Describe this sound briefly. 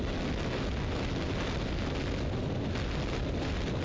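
Snowmobile running steadily at speed, its engine drone mixed with heavy wind buffeting on the microphone; loud throughout.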